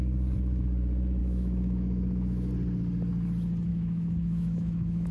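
A loud, steady machine hum at one unchanging pitch over a deep rumble, growing a little stronger about one and a half seconds in.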